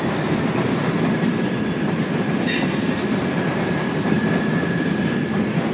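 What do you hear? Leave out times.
Georgia Central mixed freight train's cars rolling steadily past: a continuous rumble of wheels on rail, with thin high wheel squeals coming and going and an occasional sharp clank.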